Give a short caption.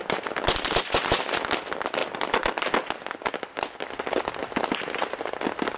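Sustained small-arms gunfire aimed at a drone overhead: many rifles firing at once, the shots overlapping with hardly a pause.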